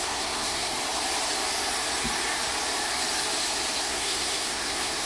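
Steam locomotive 3801, a streamlined NSW C38-class Pacific, blowing off steam at its safety valves in a steady hiss. Blowing off like this means the boiler is at full working pressure.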